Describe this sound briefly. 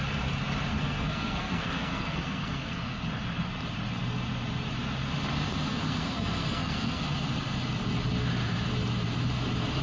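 Toyota Tacoma pickup's engine running steadily as the truck crawls up a rutted dirt hill trail.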